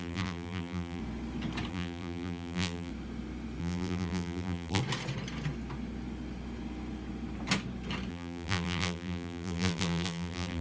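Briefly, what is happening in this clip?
Komatsu PC78US mini excavator's diesel engine running steadily under digging load, with frequent sharp clanks and scrapes as the steel bucket bites into soil, roots and stones.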